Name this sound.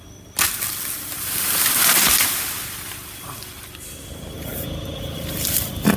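machete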